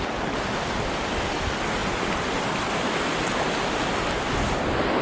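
River rapids rushing steadily around a canoe, an even, unbroken hiss of white water.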